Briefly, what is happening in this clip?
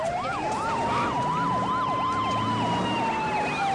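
Police car sirens sounding together.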